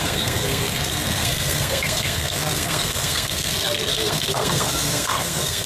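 Shirako (cod milt) for a meunière frying in hot oil in a frying pan: a steady sizzle and crackle. A few sharper pops or clicks come in the second half.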